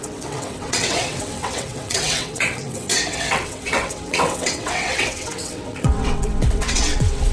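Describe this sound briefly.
A metal spatula stirring and scraping sabudana khichdi in a pan, with sizzling as it fries and irregular clinks against the pan.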